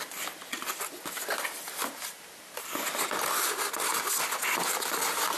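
Cardboard box and plastic packaging handled by hand as the box is opened: rustling and crinkling with light taps and clicks, pausing briefly about two and a half seconds in, then denser crinkling.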